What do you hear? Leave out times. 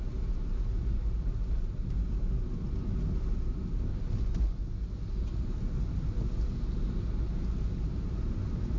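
Car driving along, a steady low rumble of engine and tyre noise picked up by the vehicle-mounted camera.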